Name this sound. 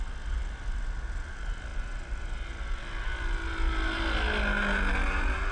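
RC airplane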